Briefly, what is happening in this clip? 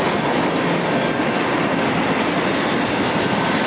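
Double-stack intermodal freight train's well cars rolling past: steel wheels on the rails making a steady, loud rolling noise that holds at the same level throughout.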